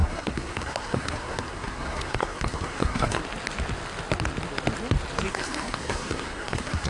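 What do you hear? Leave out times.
Steady heavy rain falling on umbrellas and rain gear, with many sharp, irregular drop hits close by.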